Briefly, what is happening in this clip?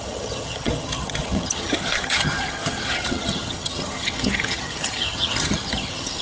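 Scattered clicks, knocks and short crunchy scrapes of vegetables being handled and cut by hand at a table.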